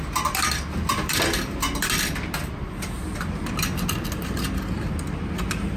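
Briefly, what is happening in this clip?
Old coin-operated snack vending machine being worked.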